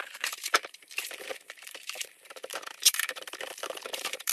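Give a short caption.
Irregular clicking, rattling and rustling of hands handling parts on a pickup's bench seat: small metal and plastic trim pieces knocking and scraping together.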